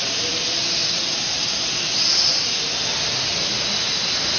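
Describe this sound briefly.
Small electric RC quadcopter (L6036) in flight: its four motors and propellers make a steady high-pitched whine and hiss whose pitch wavers as the thrust changes.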